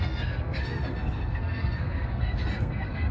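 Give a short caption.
A large flock of birds calling nonstop, many short, overlapping, squawking calls at once, over a steady low rumble.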